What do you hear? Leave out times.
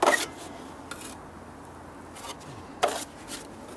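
Metal taping knife scraping patching compound against a mud pan and across a wooden step. It makes a string of short scrapes.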